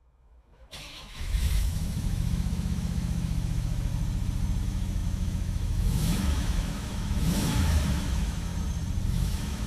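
A 1960 Chrysler 300F's 413 cubic-inch V8 starting up about half a second in and settling into a steady, rumbling idle.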